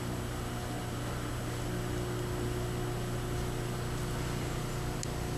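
Steady low electrical hum and hiss of room tone, with a single sharp click about four and a half seconds in.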